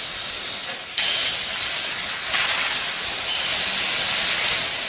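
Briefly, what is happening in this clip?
Long chains of dominoes toppling on a hardwood floor: a dense, fast rattling clatter that swells and fades in waves as different runs and fields go over.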